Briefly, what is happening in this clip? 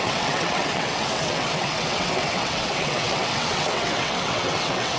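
Freight train's container wagons running past on the rails.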